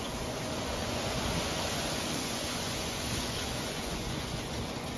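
Crushed stone sliding out of a raised end-dump trailer body and pouring onto a pile, a steady rushing noise, with the truck's engine running underneath.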